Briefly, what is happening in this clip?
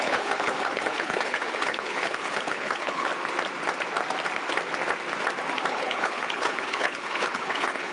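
Large theatre audience applauding steadily for curtain calls.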